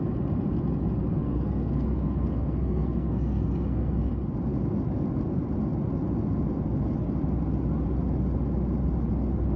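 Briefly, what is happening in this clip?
Steady cabin noise of a Boeing 737 MAX at cruise altitude: an even, low rumble of engine and airflow that holds without change.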